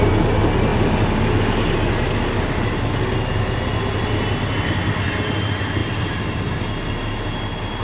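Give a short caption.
ČD class 742 diesel locomotive's six-cylinder ČKD engine pulling away under load with a passenger train.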